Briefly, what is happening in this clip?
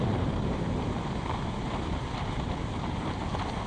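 Wind buffeting the camera microphone, with skis sliding over packed snow, while riding a button lift uphill.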